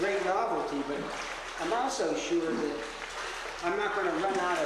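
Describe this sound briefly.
Pool water splashing and churning as plastic gallon jugs are pushed and swung through it underwater.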